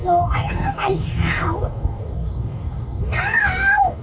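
A toddler's high, squeaky voice babbling into a toy phone in pretend talk, without clear words: a few short sounds that bend up and down in the first two seconds, then a longer, louder high call that rises and falls near the end.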